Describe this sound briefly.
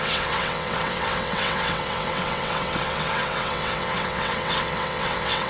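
Gravity-feed airbrush spraying acrylic paint: a steady hiss of compressed air from the nozzle, over the constant hum of the air compressor feeding it.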